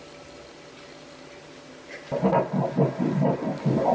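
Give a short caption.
Fetal heartbeat picked up by an ultrasound Doppler during a pregnancy scan and played through the machine's speaker.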